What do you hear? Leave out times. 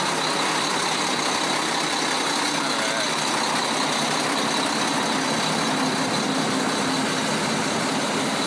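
Mack RD688S semi truck's diesel engine idling steadily.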